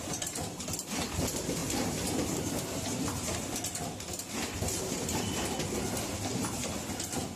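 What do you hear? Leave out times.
Automatic power-cord crimping machine running: a steady, dense clatter of many quick mechanical clicks and rattles.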